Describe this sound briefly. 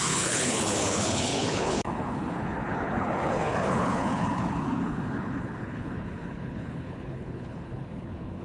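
Passenger jet passing by.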